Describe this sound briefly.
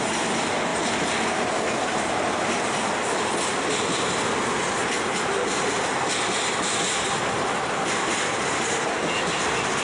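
Double-stack intermodal freight train's loaded well cars rolling past, with a steady rumble and clatter of steel wheels on rail.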